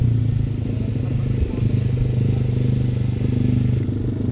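Pitbike's Daytona 190cc single-cylinder four-stroke engine idling steadily.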